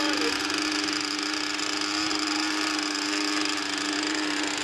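Small model-aircraft glow engine (an ASP 52) idling steadily at one even pitch.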